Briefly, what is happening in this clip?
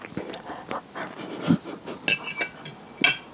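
Knife and fork clinking against a ceramic plate: a scatter of short, sharp clinks.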